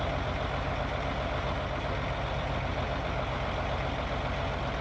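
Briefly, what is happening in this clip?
Sterling dump truck's Caterpillar C13 inline-six turbo diesel running steadily.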